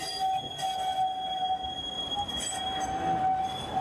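Tram running on its rails, with a steady high-pitched whine over the rumble of the running gear.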